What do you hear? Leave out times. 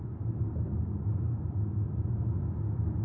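A car driving at road speed.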